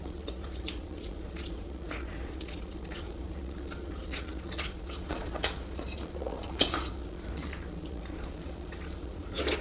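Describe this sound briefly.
Close-up eating sounds of rotisserie chicken being eaten with the fingers: chewing, lip smacking and short wet mouth clicks, coming irregularly with a few louder snaps, over a faint steady hum.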